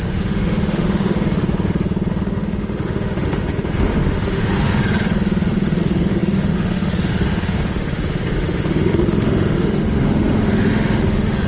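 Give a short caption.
Motorcycle engine running steadily while riding along, over a constant rush of wind and road noise.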